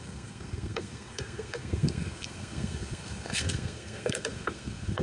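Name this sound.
spoon and mortar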